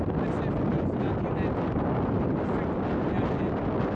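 Strong wind buffeting the microphone in a steady loud rumble, over choppy water splashing around a canoe.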